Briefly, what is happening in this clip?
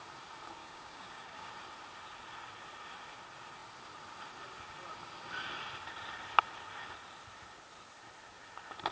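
Airflow rushing over an action camera's microphone during a tandem paraglider flight, steady and fairly quiet.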